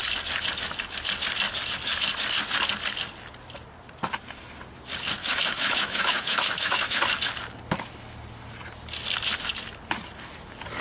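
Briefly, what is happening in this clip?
Lumps of crushed biochar rattling and scraping in a metal miner's sieve as it is shaken over a bucket, the fine char sifting through the mesh. The shaking comes in several long spells with short pauses between.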